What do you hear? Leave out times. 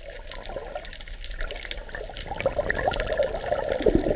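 Underwater sound through an action camera's waterproof housing during a freedive: a steady crackle of fine clicks over muffled moving water.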